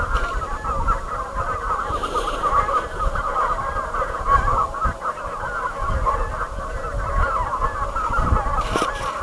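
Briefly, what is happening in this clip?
A large flock of wild geese honking together: a dense, unbroken chorus of overlapping calls, with a few low knocks here and there.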